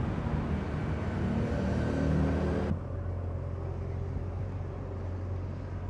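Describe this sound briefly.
City road traffic.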